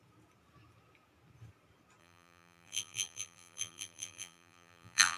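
A small steel bowl tapped to shake out asafoetida powder: a quick run of about eight light metallic clinks over a second and a half, a little after the middle. A single louder knock follows near the end.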